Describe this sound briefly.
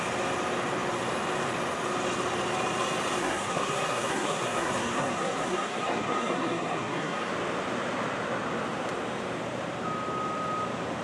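Caterpillar excavator's diesel engine and hydraulics running steadily while it lifts heavy wooden timbers.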